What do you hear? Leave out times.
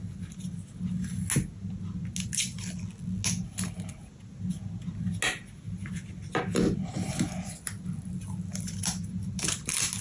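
Packaging being opened by hand: irregular sharp snips and clicks with short bursts of crinkling and tearing, over a faint steady low hum.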